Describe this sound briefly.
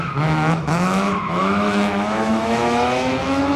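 Rally car engine revving hard, its pitch rising and falling again and again as it accelerates and lifts through a tyre chicane.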